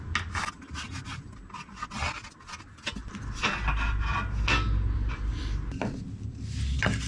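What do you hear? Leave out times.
Wood being rubbed down by hand with an abrasive.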